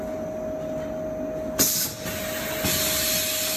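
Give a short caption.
Double-manipulator PVC blister sealing machine running.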